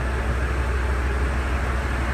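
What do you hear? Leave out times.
Propane-fuelled school bus engine, the Ford 6.8-litre V10 of a 2017 Blue Bird Vision, idling with a steady low rumble and a hiss above it.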